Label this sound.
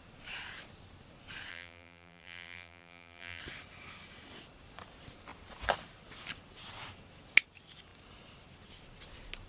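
pet brush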